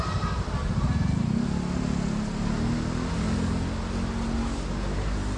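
Small motorcycle engine running close by. A fast low pulsing at first settles into a steady engine note about two seconds in.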